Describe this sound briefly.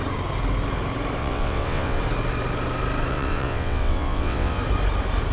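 A motorcycle engine running at low speed in slow town traffic, heard from the rider's seat as a steady rumble with road noise. Other vehicles pass close by.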